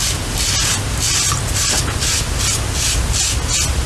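A 3D-printed AC-Matic safety razor with an AC blade scrapes through lathered stubble in short, quick strokes, about three a second. This is a first pass with the grain.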